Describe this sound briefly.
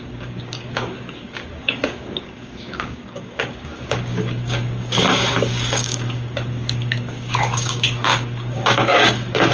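Crunching of raw white rice grains being chewed close to the microphone, mixed with a metal spoon clinking and scraping as it scoops dry rice.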